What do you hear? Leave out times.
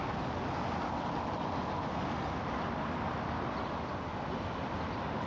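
Steady town street ambience: an even hum of road traffic.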